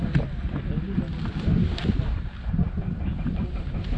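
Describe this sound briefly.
Wind buffeting the handheld camera's microphone: a low, uneven rumble that rises and falls without a pattern.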